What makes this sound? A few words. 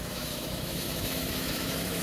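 vehicle engine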